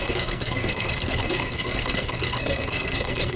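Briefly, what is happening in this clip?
All-metal Singer Model 20 toy sewing machine, hand-cranked, sewing a chain stitch: its needle and rotating hook make a rapid, steady clatter of ticks.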